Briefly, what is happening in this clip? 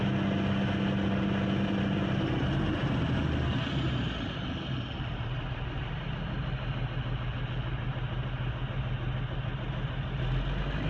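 1997 Peterbilt concrete mixer truck running, its engine driving the mixer drum, with a steady hum.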